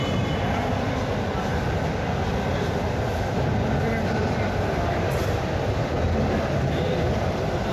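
Steady background hubbub of a busy indoor market hall: a low, even rumble with indistinct voices in it.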